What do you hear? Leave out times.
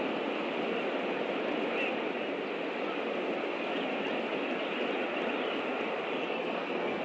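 A loud, steady rumbling noise with no break.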